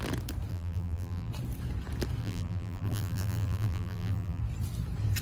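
Gloved hands and a small hand trowel digging through loose potting soil in a plastic pot, giving scattered soft scrapes and crunches over a steady low hum.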